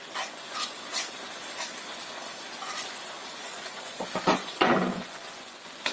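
Sauce sizzling in a hot wok while a wooden spatula stirs it, with scattered scrapes and taps against the wok. A louder burst of scraping and knocking comes about four to five seconds in.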